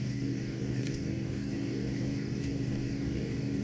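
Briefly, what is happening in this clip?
A motor running steadily, giving a low, even hum with no change in pitch.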